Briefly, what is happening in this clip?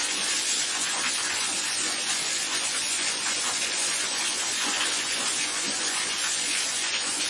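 Waterfall: a steady rush of falling water, an even hiss with little deep rumble.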